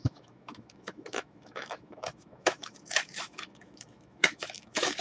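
Select AFL Footy Stars trading-card starter pack being opened by hand: an irregular run of short crackles and scratches of plastic and cardboard packaging, thickest near the end.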